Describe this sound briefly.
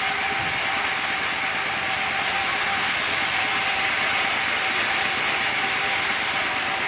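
Engine-driven circular sawmill running steadily with a constant whine, its blade ripping coconut wood with a high hissing rasp.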